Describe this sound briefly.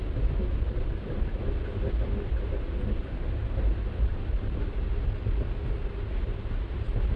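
Diesel-hauled passenger train running, heard from inside a coach at an open window: a steady rumble of wheels on rails with wind noise.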